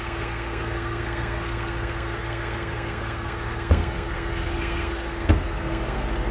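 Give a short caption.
Diesel engines of a dump truck and a small crawler bulldozer running steadily.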